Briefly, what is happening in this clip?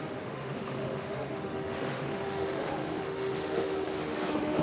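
Single Yamaha 150 outboard on a 2002 Seaswirl Striper running at speed, a steady drone under the rush of spray and wind as the hull punches through the waves.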